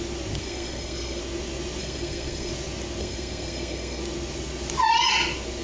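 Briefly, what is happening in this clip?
Two short, high-pitched calls over a faint steady hum.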